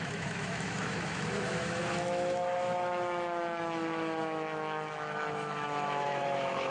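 Pitts S-1S aerobatic biplane's four-cylinder Lycoming engine and propeller droning in flight. The engine note rises slightly, then falls steadily over several seconds as the plane passes.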